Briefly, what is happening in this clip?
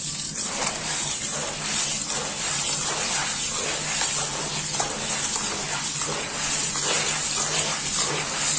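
Hands kneading and squeezing red dirt mixed with water in a basin: wet, gritty squelching and squishing in quick irregular strokes as the soil turns into runny mud.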